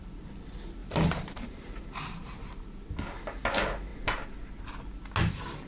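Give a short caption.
Scattered sharp clicks and taps of a Sony Walkman WM-DD2 cassette player being handled on a desk, fingers on its plastic case and buttons, with a few louder knocks.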